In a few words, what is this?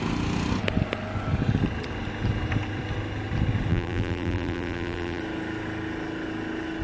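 ferry engine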